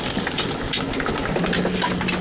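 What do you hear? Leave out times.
Wash mitt being worked slowly over a soapy car body by hand, giving irregular light clicks, ticks and wet rubbing noises.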